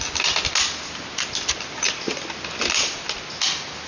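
Sharp metallic clicks of cartridges being pressed one by one into the five-round magazine of a Mosin-Nagant M44 carbine, about half a dozen at uneven intervals.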